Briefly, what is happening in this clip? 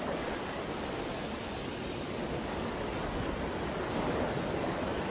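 Underwater sound picked up by a diving camera.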